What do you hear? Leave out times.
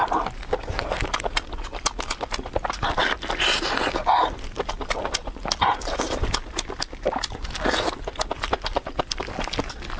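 Close-up wet chewing and lip-smacking on saucy braised beef ribs: a dense run of small sticky clicks, with a few louder slurps.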